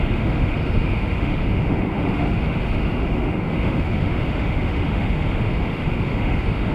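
Hot-air balloon's propane burner firing in one long, loud, steady blast that cuts off suddenly near the end.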